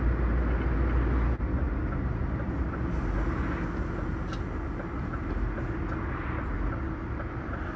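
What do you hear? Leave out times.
Scania truck driving.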